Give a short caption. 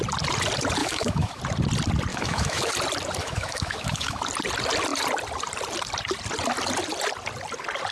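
Double-bladed kayak paddle dipping and splashing in the water with each stroke, drips running off the blades, over a low rumble of wind buffeting the microphone.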